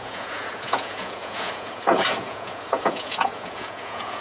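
A handful of short metallic clicks and knocks from hand work on an opened tractor gearbox, the loudest a little after two seconds in.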